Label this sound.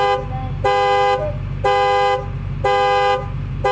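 car alarm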